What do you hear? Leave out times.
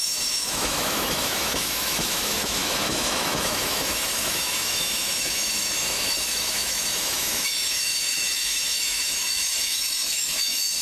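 Freight cars rolling past at close range, steel wheels on rail with a steady high-pitched squeal from the wheels.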